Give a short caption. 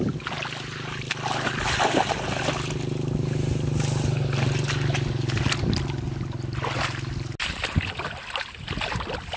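Irregular splashing and sloshing of shallow water.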